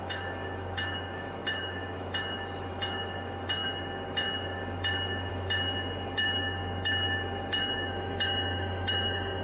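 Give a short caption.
MBTA F40PH-3C diesel locomotive sounding its horn as it approaches.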